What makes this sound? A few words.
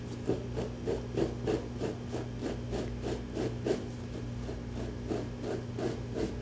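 hide scraping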